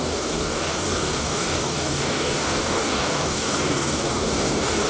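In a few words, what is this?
helicopter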